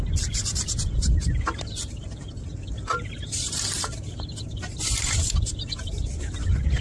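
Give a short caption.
Short hissing bursts from an aerosol spray-paint can, among scattered clicks and scrapes, with wind rumbling on the microphone now and then.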